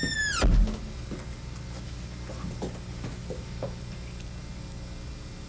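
A house door swinging shut: a short high hinge squeak that slides down into a loud thud as the door closes, about half a second in, then a few faint taps.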